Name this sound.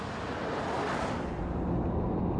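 car engine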